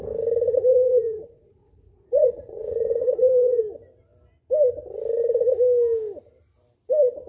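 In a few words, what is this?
dove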